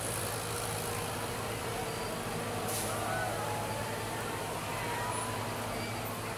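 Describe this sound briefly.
Crowd of people talking in the street over the steady low drone of a large truck engine running, with occasional distant raised voices.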